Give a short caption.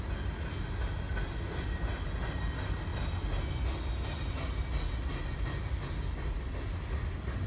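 Freight train cars rolling steadily past: a continuous low rumble of wheels on rails.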